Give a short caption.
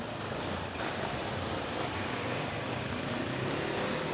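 Several motorcycles running and pulling away along a street: a steady engine and road noise.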